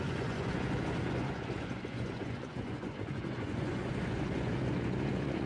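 Air Tractor 802's turboprop engine starting up and running steadily as the propeller spins up, with smoke blowing from the exhaust.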